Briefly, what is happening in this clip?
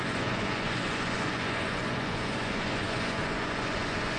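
John Deere 8RX 410 four-track tractor running steadily under load while pulling a 36-row DB60 corn planter.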